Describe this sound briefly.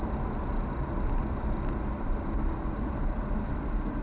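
A car being driven: steady low engine and road rumble.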